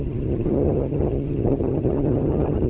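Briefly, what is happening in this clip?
Wind rushing over the microphone on a moving motorcycle, over the low, steady running of a Honda CBR954RR Fireblade's inline-four engine at city speed.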